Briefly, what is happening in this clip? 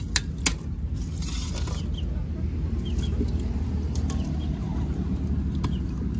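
Chickens clucking.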